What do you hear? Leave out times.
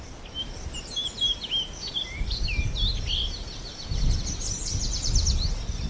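Outdoor nature ambience: crickets trilling steadily in a high, fast-pulsing drone, with scattered bird chirps and calls.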